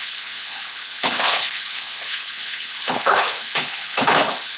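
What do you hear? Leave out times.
Sliced green chillies deep-frying in hot oil in an aluminium kadai, sizzling steadily, while a metal slotted spoon stirs them. The spoon clinks and scrapes against the pan several times.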